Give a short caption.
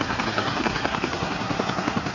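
Bell UH-1 Huey helicopter running on the ground with its rotor turning: a steady turbine and rotor noise with a rapid, even beat from the blades.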